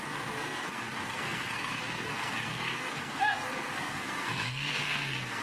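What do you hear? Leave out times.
Loaded dump truck's diesel engine running steadily as the truck sits backed into the fill.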